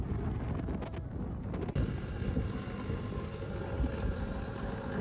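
Wind buffeting the microphone over a motorboat's engine running steadily and its wake churning, with a sharp knock about two seconds in.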